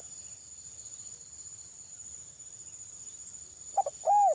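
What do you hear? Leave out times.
Spotted dove cooing softly.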